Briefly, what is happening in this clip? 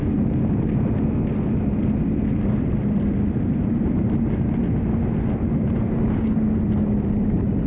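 Vehicle engine running steadily at an even cruising speed, with road and wind noise on the microphone.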